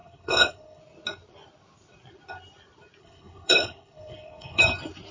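A few light clinks on a glass mixing bowl as a hand mixes flour and ghee in it, with four short knocks scattered through a quiet stretch.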